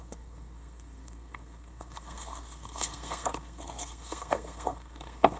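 Glossy comic book pages rustling and crinkling as they are turned by hand. Nearly quiet for about two seconds, then a run of soft paper crackles.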